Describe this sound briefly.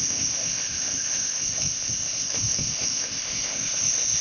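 Heavy-duty automatic climbing-rope sewing machine: a few clicks and knocks as the rope is laid in and clamped.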